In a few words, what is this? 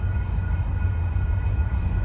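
freight train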